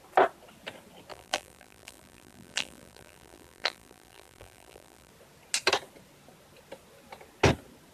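Plastic screen-bezel clips of an HP Pavilion dv6 laptop snapping loose as the bezel is pried off the lid: about ten sharp clicks at uneven intervals, with a couple close together about five and a half seconds in and a quick cluster near the end.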